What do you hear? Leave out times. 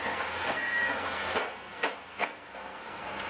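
Diesel engines of heavy construction machinery running.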